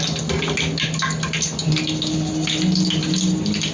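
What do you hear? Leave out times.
Hot oil in a kadai crackling and popping irregularly around frying curry leaves.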